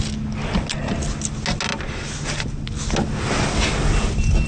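Scattered sharp clicks and knocks of gear being handled aboard a fishing kayak as a just-caught fish is dealt with, over a faint steady hum.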